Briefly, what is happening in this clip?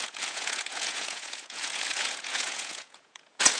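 Clear plastic packaging bag being handled and pulled open, crinkling in irregular surges.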